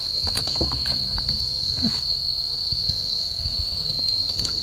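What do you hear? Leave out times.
A steady high-pitched insect drone that never stops, with scattered soft clicks and taps over it.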